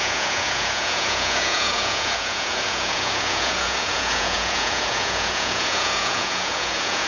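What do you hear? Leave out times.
Steady rushing, rumbling noise coming up from a drain beneath field manhole covers, with a few faint, brief whines that wander in pitch, typical of some kind of water-flow control in the drain.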